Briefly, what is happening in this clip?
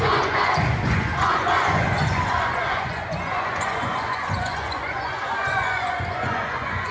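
Game sounds of a basketball game in a gym: a ball being dribbled on the floor.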